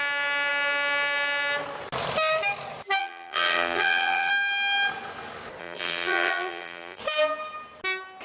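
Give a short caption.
British Rail Class 37 diesel locomotives' two-tone air horns sounding over and over in short and long blasts, alternating between a higher and a lower note, with the noise of the passing train between blasts. It is several separate horn sequences cut together.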